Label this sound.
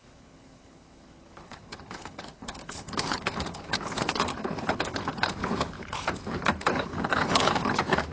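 vacuum cleaner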